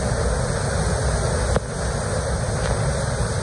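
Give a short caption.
Waterfall plunging into its pool at close range: a loud, steady rush of falling water.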